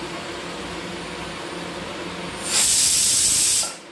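Pressure cooker on a gas burner hissing steadily, then a louder blast of steam from its weight valve for about a second near the end: the cooker whistling as it comes up to pressure.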